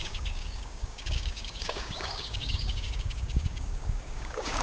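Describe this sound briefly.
River water sloshing and splashing around a wading angler's legs, with wind rumbling on the microphone.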